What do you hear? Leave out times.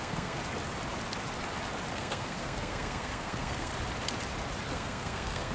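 Steady rain with an even hiss, and a few sharp ticks here and there.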